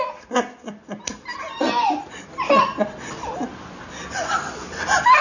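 A toddler laughing and giggling in short bursts, rising to a louder high-pitched squeal near the end.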